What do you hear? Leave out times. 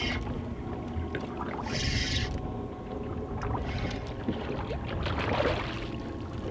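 A hooked walleye being reeled in and landed over the side of a boat.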